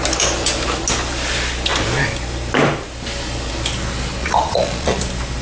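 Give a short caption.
Scattered small clicks and knocks of hands working wiring connectors and plastic parts inside an open espresso machine.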